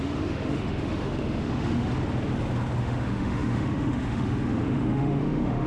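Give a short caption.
Dirt bike engine revving up and down in quick bursts as it is ridden over rough ground.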